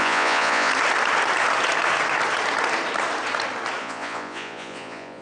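Audience and panel applauding, a dense patter of many hands clapping that fades away over the last few seconds.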